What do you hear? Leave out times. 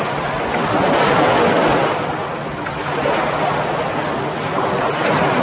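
Ocean surf washing onto a beach.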